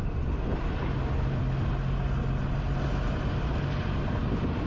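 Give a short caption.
A songthaew pickup-truck shuttle driving along a road, heard from a passenger seat: a steady engine hum under continuous road and wind noise.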